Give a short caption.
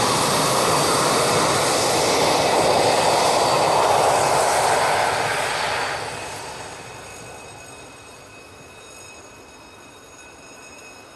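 Twin Honeywell F124 turbofans of an Alenia Aermacchi M-346 (T-346A) jet trainer taxiing past at close range: a steady loud jet rush with a thin high whine.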